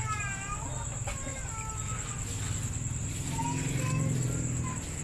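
A few short, curved bird-like clucking calls in the first half, over a steady high whine and a low hum. The sound cuts off abruptly near the end.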